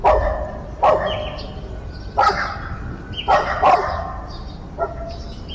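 A dog barking, about six sharp barks at uneven intervals.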